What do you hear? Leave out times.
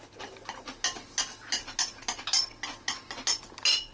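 Dishes and utensils clinking and clattering while rice is being made.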